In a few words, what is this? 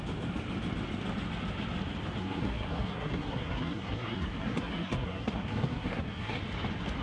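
steam train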